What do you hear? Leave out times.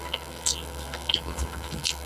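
Close-up eating sounds: wet chewing and mouth noises, and a metal spoon clinking and scraping in a pot as chili sauce is scooped out. The sounds are scattered sharp clicks.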